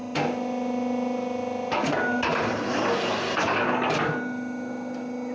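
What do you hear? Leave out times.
Rotary fly ash brick press running: a steady machine hum from its motor and hydraulic pump.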